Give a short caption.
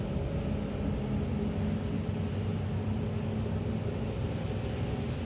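Passenger-cabin noise of a moving city bus on a wet road: a steady low running rumble with a constant hum and the hiss of tyres on wet asphalt.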